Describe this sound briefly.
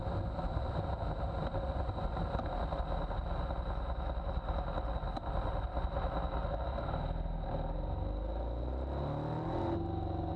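2017 BMW R1200GSA's boxer-twin engine running steadily while the bike is ridden.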